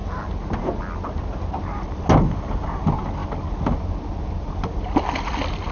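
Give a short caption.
A largemouth bass splashing at the side of an aluminum jon boat as it is landed.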